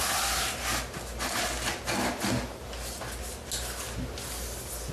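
A TrafficMaster Carrara Marble peel-and-stick vinyl floor tile being slid and worked into place against the neighbouring tiles: soft scraping and rubbing, with a couple of louder scuffs about two seconds in and a light click a little past the middle.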